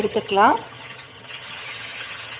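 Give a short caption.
Marinated fish slices sizzling in hot oil in a non-stick frying pan, a steady hiss throughout.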